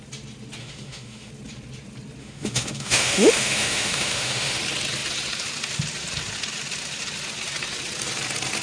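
Water at a rolling boil in a stainless pot used as a water-bath canner: a steady hissing bubble that comes in suddenly about two and a half seconds in, with a short rising squeak as it starts. A few light clicks come before it.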